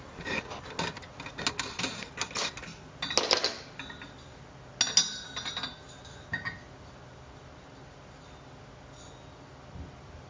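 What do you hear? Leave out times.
Metal-on-metal handling: clicks, clinks and scraping rubs as pins and corner clamps come off a welded aluminium cube frame and the frame is worked loose from its aluminium jig plate. Scattered clicks throughout.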